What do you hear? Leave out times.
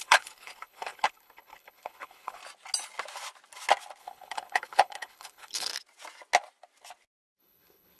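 A plywood saw box with a circular saw blade and motor inside being handled, tipped and set down: repeated knocks, clunks and rattles of wood and metal.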